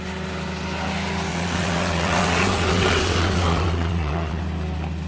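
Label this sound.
jeep engine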